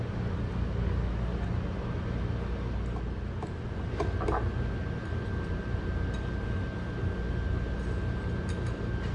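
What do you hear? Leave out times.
Steady low kitchen hum with a faint high steady tone, and a handful of light clinks scattered through it as metal-tipped chopsticks tap a small ceramic dish and the slate plate.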